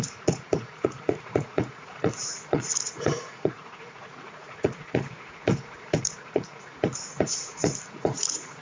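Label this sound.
glue bottle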